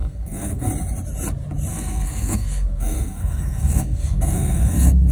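Col-Erase coloured pencil scratching lightly across mixed-media paper in a series of short strokes, sketching a loose circle. A low hum rises near the end.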